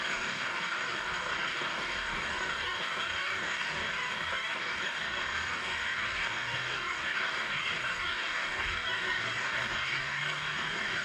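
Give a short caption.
Burke horizontal milling machine running under power, its cutter taking a pass across the base of a lathe steady rest: a steady machine drone with the hiss of the cut over it. Two short sharp knocks come in the later part.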